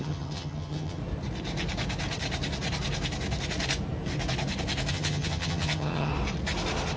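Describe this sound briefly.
Rapid, rhythmic scratching of a hobby blade scraping a small white plastic rod, shaving it into a ball joint.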